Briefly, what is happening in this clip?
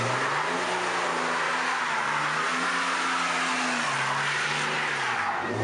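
Dodge Ram pickup doing a burnout: the engine is held at high revs while the spinning tyres hiss and squeal on the asphalt.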